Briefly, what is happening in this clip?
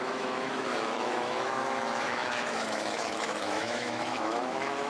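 Several four-cylinder bomber race cars' engines running on a dirt oval, many overlapping engine notes rising and falling as the cars accelerate and lift through the turns.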